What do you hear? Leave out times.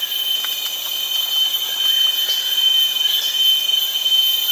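Rainforest insect chorus: several steady, high-pitched whines at different pitches sounding together, one of them pulsing rapidly.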